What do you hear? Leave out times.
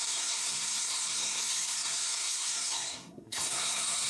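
Fifth-wheel trailer's electric landing-jack motor running the jacks through a newly fitted aluminium 3:1 gearbox, a steady whining drone.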